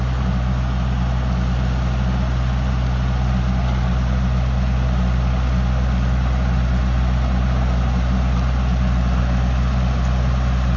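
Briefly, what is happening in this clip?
Tractor engine running steadily at an even speed, a deep constant hum that grows slightly louder over the stretch.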